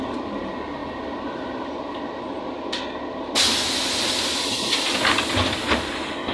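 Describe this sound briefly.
Inside a ZiU-682G trolleybus: a steady cabin hum.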